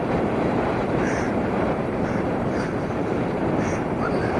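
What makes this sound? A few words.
wind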